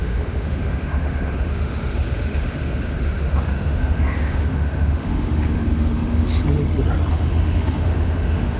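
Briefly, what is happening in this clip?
Steady low road and engine rumble heard from inside a moving vehicle at highway speed.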